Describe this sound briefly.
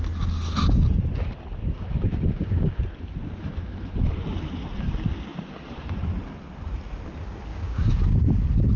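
Wind buffeting the microphone in uneven low gusts, with a faint wash of surf behind.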